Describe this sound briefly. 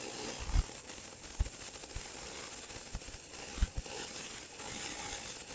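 MIG welding arc running on aluminium, fed by a Tenya Smartmig 265 welder: a steady hissing crackle with a few low pops scattered through it.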